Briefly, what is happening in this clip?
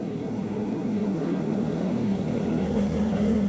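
Predator 2000 inverter generator's small single-cylinder four-stroke engine running steadily at a constant speed under near-full load, powering a heater of almost 1500 watts.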